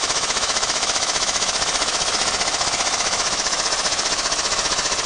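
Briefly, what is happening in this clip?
Washing machine shaking itself apart, its drum and cabinet clattering in a rapid, continuous hammering that stays loud and steady throughout.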